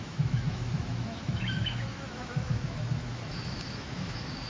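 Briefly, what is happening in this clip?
An insect buzzing close by, low and uneven, over a steady high-pitched insect drone.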